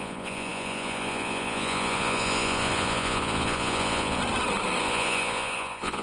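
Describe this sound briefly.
Traxxas Summit RC truck's electric motor and drivetrain whining over the rush of its tyres on asphalt, heard from a camera mounted on the truck.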